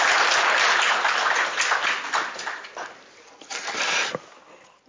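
Audience applauding, the clapping thinning out into a few scattered claps and dying away about three seconds in. A short burst of rustling follows about a second later.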